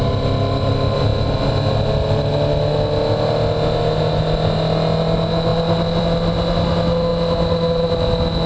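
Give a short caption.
2017 Suzuki GSX-R1000R's inline-four engine running on the move.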